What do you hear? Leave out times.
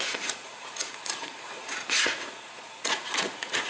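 Sheets of thick textured cardstock in a 12x12 paper pad being flipped over one after another: scattered sharp flicks and clicks of stiff paper.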